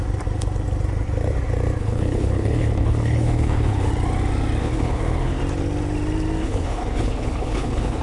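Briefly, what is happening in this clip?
Motorcycle engine running under way, its pitch rising and falling as the revs change, over a steady low rumble.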